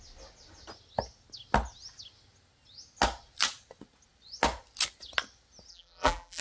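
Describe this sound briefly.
A machete splitting kindling on a wooden chopping stump.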